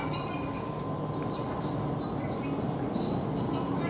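Steady hum and rumble of refrigerated glass-door supermarket freezers, with a thin, steady high tone running through it.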